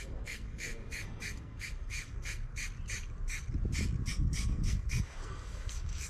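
Aerosol spray-paint can fired in short rapid taps, about three hisses a second, against a hand-held card shield; the taps stop about five seconds in. A low rumble swells underneath around three and a half to four and a half seconds in.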